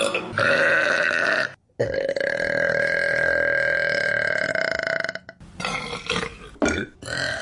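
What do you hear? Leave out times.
Women belching one after another, a dozen or more loud burps cut back to back.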